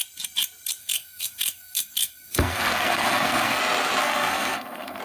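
A hand-held flint striker clicking about a dozen times, roughly five a second, to light a gas torch; the torch catches with a sharp pop about two and a half seconds in and the flame then hisses steadily, dropping to a lower hiss near the end.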